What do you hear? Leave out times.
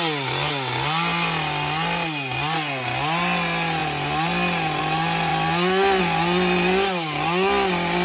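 Husqvarna two-stroke chainsaw carving into a log.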